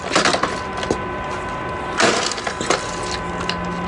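A plastic Yonanas dessert maker being smashed apart: a couple of sharp cracking knocks about half a second in, then one loud crack a little after two seconds, with a few lighter clicks after it.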